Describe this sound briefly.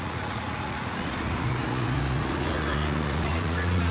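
Street traffic: cars and a pickup truck drive past close by over a steady low engine hum, with voices in the background.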